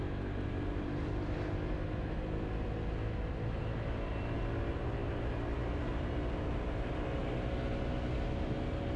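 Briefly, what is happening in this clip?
Honda PCX 125 scooter's single-cylinder four-stroke engine and belt drive heard from the saddle on the move, with wind and road noise.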